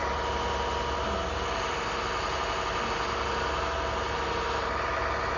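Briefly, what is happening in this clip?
Diesel truck engine (MaxxForce DT turbo diesel) running steadily with the digger derrick's hydraulics engaged.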